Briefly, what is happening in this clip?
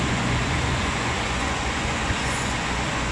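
Steady hiss with a low rumble underneath, an even background noise that does not change.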